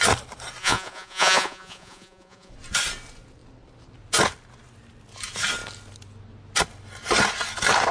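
A shovel digging into a pile of sand to fill sandbags: about ten short, gritty scrapes and crunches, a few with a sharp click as the blade strikes, separated by brief pauses.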